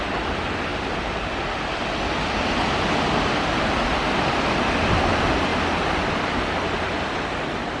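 Strong sea breeze buffeting the microphone over waves washing onto a pebble beach: a steady rushing noise that swells a little around the middle. A dog yelps twice right at the start.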